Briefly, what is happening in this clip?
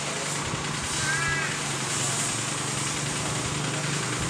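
Steady low motor hum.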